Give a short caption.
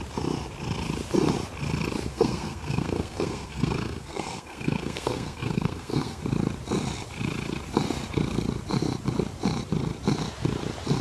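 Domestic cat purring steadily.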